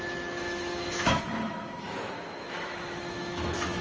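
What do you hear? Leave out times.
Anyang C92K-31.5KJ CNC hydraulic die forging hammer striking hot steel.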